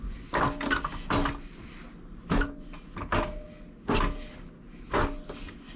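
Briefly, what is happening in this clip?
Forearms and hands striking the wooden arms of a four-armed Wing Chun wooden dummy.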